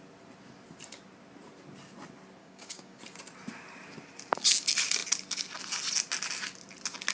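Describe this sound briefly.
A foil Magic.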